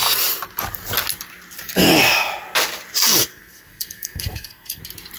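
A man breathing out twice in audible sighs, about two seconds and three seconds in, with faint clicks from a small diecast model car being handled.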